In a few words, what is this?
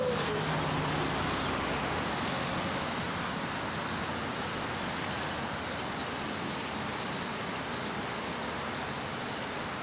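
traffic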